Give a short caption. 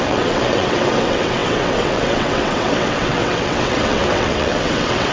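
Fleischmann H0 model steam locomotive hauling a train of freight wagons along the layout's track: a steady rushing rumble of model wheels rolling on the rails.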